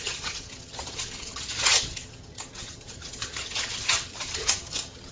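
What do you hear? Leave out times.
Foil wrappers of Panini Prizm retail trading-card packs being torn open and crumpled.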